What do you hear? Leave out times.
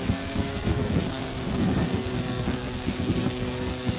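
Electric brushless outrunner motor and propeller of a foam RC aerobatic plane whining steadily, heard from a camera on board. The pitch shifts a few times as the throttle changes.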